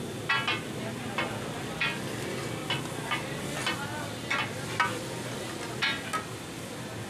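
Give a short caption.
Boneless chicken sizzling in oil on a large flat tawa griddle, under steady frying hiss.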